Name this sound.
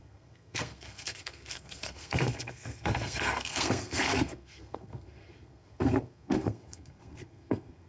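tissue paper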